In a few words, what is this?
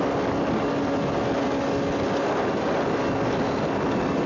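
boat engine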